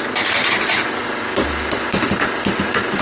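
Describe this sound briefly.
Typing on a computer keyboard.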